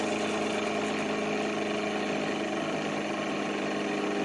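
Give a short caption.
Montgomery Ward electric cream separator's motor and spinning bowl running with a steady mechanical hum and whine.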